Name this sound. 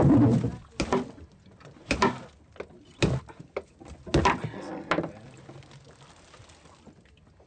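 deck knocks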